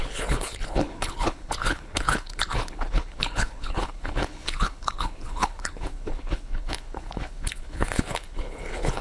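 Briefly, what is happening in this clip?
Biting and chewing a watermelon-shaped jelly with a crisp outer shell: many small crunches and crackles in quick succession throughout.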